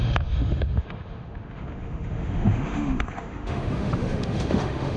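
Wind buffeting the microphone over running river water, with a few short splashes from a hooked walleye thrashing at the surface as it is landed. The wind rumble drops away about a second in.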